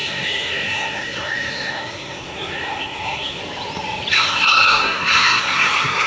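Gray junglefowl (Sonnerat's junglefowl) calling: a broken, staccato fowl call in two bursts about halfway through. Faint thin chirps of small birds come before it.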